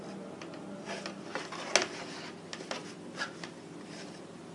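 A cardboard cat-toy box scraped and tapped as a cat paws at a cat-teaser wand poked through its holes: a scatter of short, papery scratches and taps, the loudest about two seconds in, dying away in the last second.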